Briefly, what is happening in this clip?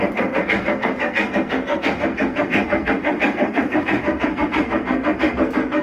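LGB garden-scale model goods train running past.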